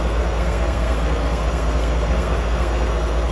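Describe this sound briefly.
Locomotive idling: a steady low engine hum.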